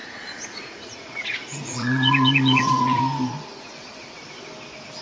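Mixed birdsong: scattered chirps and short gliding whistles, with a run of three quick high chirps about two seconds in. A low steady drone starts about one and a half seconds in, lasts about a second and a half, and is the loudest sound.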